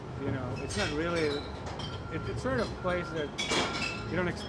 being interviewed by Sam Harnett for KQED program / California report / about field recording and Aporee while recycling beer bottles .. $6.57 received
CA, USA, 25 March 2015